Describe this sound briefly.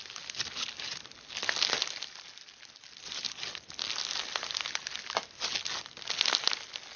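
Clear slime packed with small beads being squeezed, pressed and stretched by hand.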